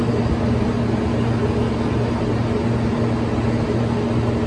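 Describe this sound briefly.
Steady hum of kitchen machinery, a low drone over an even rushing hiss, like a ventilation or oven fan running.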